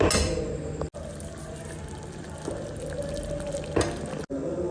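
Steel ladle scraping and clinking against a pan of curry paste in the first moments, then a faint stretch with a little bubbling of the simmering curry and a single click about four seconds in.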